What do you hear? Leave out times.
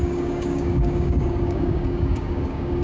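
Steady electrical hum from a Shinano Railway 115-series electric train standing at the platform, with wind rumbling on the microphone.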